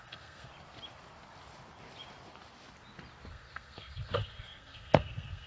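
A horse's hooves stepping up onto the wooden top of a tractor-tyre platform: dull hoof thuds, then two sharp knocks about a second apart near the end, the second louder.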